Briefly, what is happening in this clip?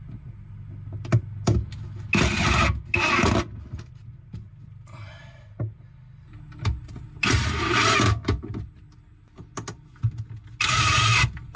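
Cordless drill-driver running in several short bursts, driving screws for saddle clamps that hold a water hose.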